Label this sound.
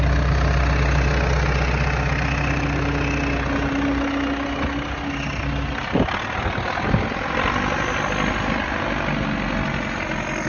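backhoe loader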